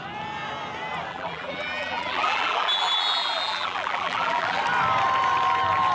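Football spectators shouting and cheering during a play, the crowd swelling louder about two seconds in. A shrill whistle sounds for under a second around the middle, and a long held yell comes near the end.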